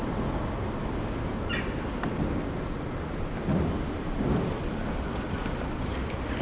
Renovation work in Gdansk's old city centre: Sliding down rubble through a huge plastic tube from the 5th floor.
Gdańsk, Poland, 28 September